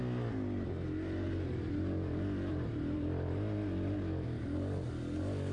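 Yamaha Warrior 350 ATV's single-cylinder four-stroke engine being ridden hard on the throttle, its pitch rising and falling over and over as the rider revs it and backs off.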